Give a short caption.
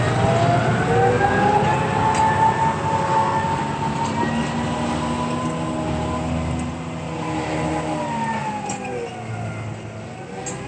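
John Deere tractor engine running steadily under field work.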